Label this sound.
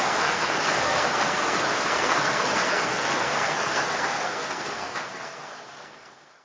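water ambience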